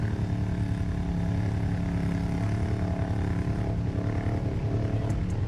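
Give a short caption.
ATV engine running as the four-wheeler crawls along a muddy trail.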